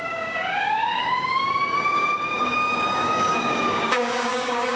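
Fire engine siren wailing, gliding smoothly up in pitch over about two seconds and holding high. About four seconds in it breaks off into a lower, steady horn blast.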